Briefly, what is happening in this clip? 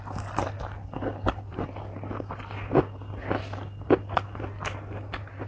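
Close-miked biting and chewing of a crisp batter-fried bok phool (hummingbird-tree flower) fritter with rice, heard as many small irregular crunches and mouth clicks.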